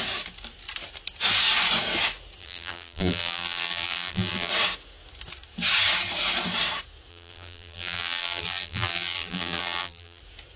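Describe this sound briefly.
Hardened baking soda being crushed and scraped on a hard surface, with powder sifting down. It is a long run of gritty, crunchy scraping strokes.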